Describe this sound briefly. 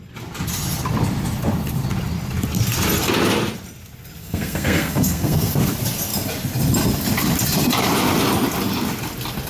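An engine running steadily under loud scraping and clanking of heavy sheet metal as a Saurer Berna truck cab is torn off its chassis and topples over, with a few sharp metal knocks later on.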